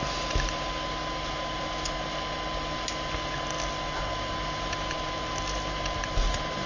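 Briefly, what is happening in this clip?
Scattered faint clicks and taps of a hook pick and tension tool working the pins of a Lori pin-tumbler cylinder lock during single-pin picking.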